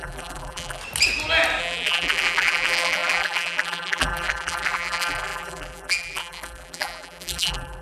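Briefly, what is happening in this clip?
Table tennis ball clicking sharply off bats and table in quick rallies.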